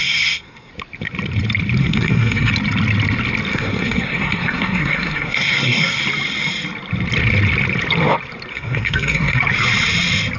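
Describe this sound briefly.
Scuba breathing underwater through a regulator.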